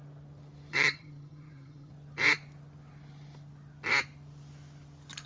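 A duck call blown by a hunter: three loud single quacks about a second and a half apart, after a quick run of short clicks at the start, over a steady low hum.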